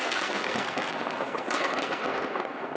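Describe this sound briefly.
Fireworks going off overhead.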